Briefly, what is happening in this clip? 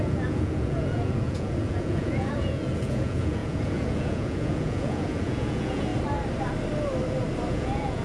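Inside a NABI 416.15 transit bus under way: steady engine and road noise.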